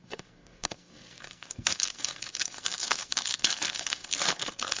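A 2016 Panini Certified football foil card pack being torn open and crinkled by hand: a few light clicks in the first second, then about three seconds of dense crackling of the wrapper.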